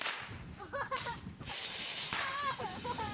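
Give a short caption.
Consumer firework fountain hissing as it sprays sparks.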